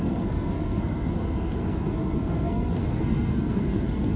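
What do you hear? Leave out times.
Cabin noise of a Boeing 737 MAX 8 with CFM LEAP-1B engines, heard from a seat over the wing while the jet rolls on the ground: a steady, loud rumble.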